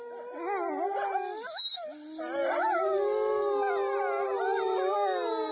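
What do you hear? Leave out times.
Wolves howling in chorus.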